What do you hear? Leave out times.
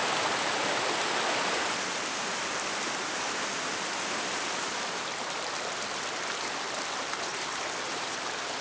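Water from a river pouring over ledge waterfalls, a steady even rush.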